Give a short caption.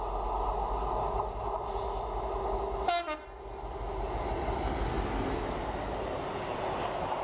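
Class 56 diesel locomotive sounding its two-tone horn as it approaches.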